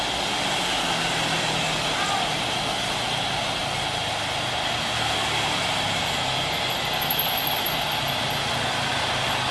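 Jet engines of a landing Airbus A320 airliner during touchdown and rollout: a steady rushing noise with a whine running through it.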